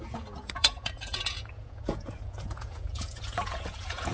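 A couple of sharp clinks as a kettle is handled, then, about three seconds in, water pouring from a plastic jerrycan into the kettle.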